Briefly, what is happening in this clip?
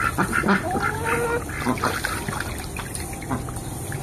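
Domestic ducks quacking.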